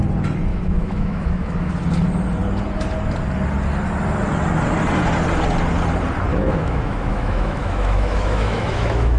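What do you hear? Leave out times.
City street traffic noise.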